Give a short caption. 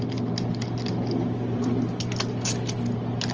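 Hand ratchet clicking as a bracket bolt is run in.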